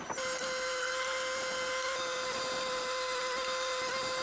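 Mini excavator running while digging soil, a steady whine.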